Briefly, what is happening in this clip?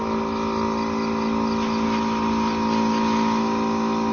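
Electric pump motor of a battery-powered knapsack sprayer running with a steady, even hum, with the hiss of the spray from the lance.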